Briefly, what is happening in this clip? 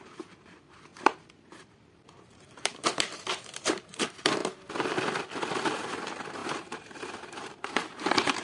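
Crinkling of a plastic snack pouch handled and turned over in the hands, in scattered crackles.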